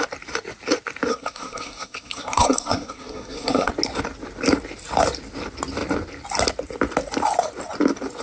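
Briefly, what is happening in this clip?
Biting and chewing of chunks of chalk coated in a thick wet paste.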